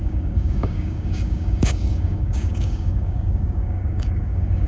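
Steady low rumble of a GMC pickup truck running, heard inside the cab, with one sharp click a little under two seconds in.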